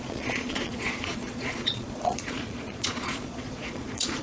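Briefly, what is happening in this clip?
Two people crunching and chewing big mouthfuls of potato chips.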